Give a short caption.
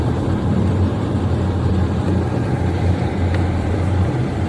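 Steady low rumble of a car driving on a snow-covered road, heard from inside the cabin: engine and tyre noise with a few faint clicks.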